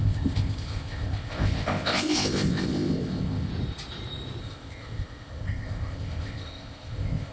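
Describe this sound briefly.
Covered hopper cars of a freight train rolling past, a steady low rumble of wheels on rail with clickety-clack.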